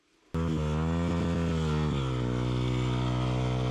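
Dirt bike engine cutting in suddenly about half a second in and running hard at steady high revs, the pitch easing down a little about halfway through.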